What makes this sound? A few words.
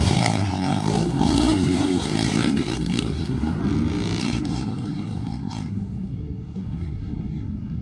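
lawn mower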